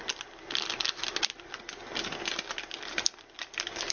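Metallised anti-static bag crinkling as fingers work a solid-state drive out of it, with a dense run of irregular crackles.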